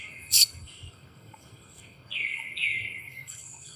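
Forest bird calling: a falling whistled note at the start, a sharp click about half a second in, then two quick notes that each drop in pitch about two and a half seconds in, over a faint high insect hiss.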